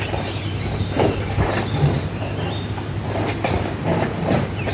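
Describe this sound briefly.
Long-handled garden hoe chopping and scraping through weedy soil.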